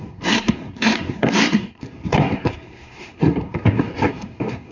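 A hard plastic golf-cart bag well being worked loose from the body and lifted out: an irregular series of scrapes, rubs and knocks of plastic, with a few sharp clicks.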